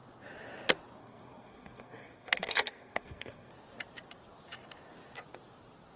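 Hunters shifting and handling gear in a tree stand: one sharp click about half a second in, a short rattle of small clicks around three seconds, then a few scattered soft clicks.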